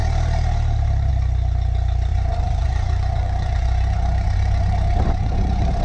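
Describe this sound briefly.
Ford AA doodlebug's four-cylinder engine running steadily at low speed.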